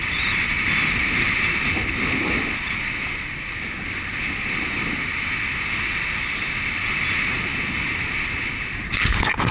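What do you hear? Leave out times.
Skis sliding and scraping over packed snow at speed, with air rushing over the camera's microphone.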